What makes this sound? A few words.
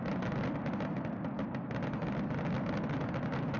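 fireworks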